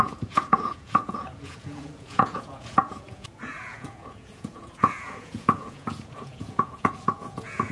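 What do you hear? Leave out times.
Food being chopped with a knife on a cutting surface: irregular runs of sharp strikes, each with a short ring.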